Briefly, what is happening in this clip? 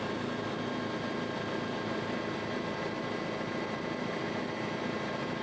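Steady drone of an aircraft's engine heard from on board, with a few high whining tones held constant over it.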